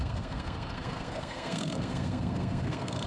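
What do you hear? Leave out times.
Small Honda outboard motor running steadily, pushing the inflatable boat across the water. Water slaps against the hull a few times, short and high over the engine's steady hum.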